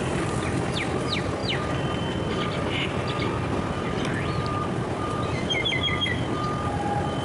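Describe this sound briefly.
Birds chirping in short clusters of quick calls over a steady low rumble of harbour background noise.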